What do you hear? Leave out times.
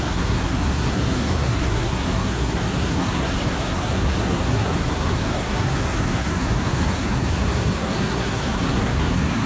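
Fast-flowing river water rushing over rapids: a steady, even rushing noise.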